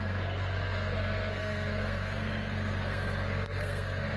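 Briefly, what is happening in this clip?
Diesel engines of a green Eicher tractor and a Kato HD250 tracked excavator running steadily side by side while the excavator loads soil into the tractor's trailer.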